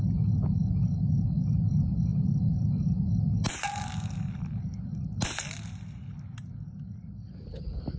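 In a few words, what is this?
gunshot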